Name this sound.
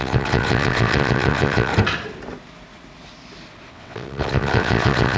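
sewing machine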